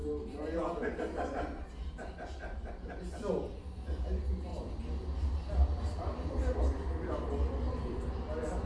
Rellinghausen, Essen, Deutschland - zum ratskeller
gaststätte zum ratskeller, sartoriusstr. 1, 45134 essen
Essen, Germany